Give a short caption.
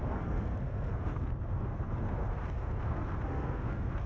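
Loud, steady wind rumble buffeting the microphone of a handlebar-mounted camera on a bicycle speeding downhill.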